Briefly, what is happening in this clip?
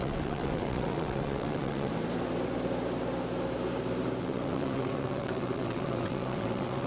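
Off-road vehicle engine running under load while a mud-stuck Jeep Cherokee is pulled out of a flooded rut on a tow chain; the revs rise and fall several times as the throttle is worked.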